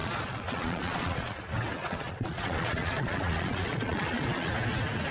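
Sea waves washing and splashing against rocks: a steady rushing noise that swells and eases.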